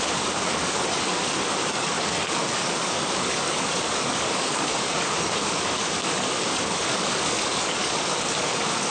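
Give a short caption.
Rain falling steadily: a quiet, even hiss with no let-up.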